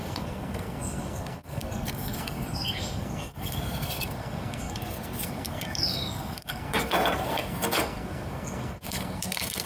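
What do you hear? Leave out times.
Handling a ration heating kit.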